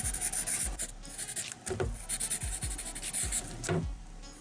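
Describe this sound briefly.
Pencil writing on butcher paper: a quick run of short scratchy strokes, with brief pauses between words.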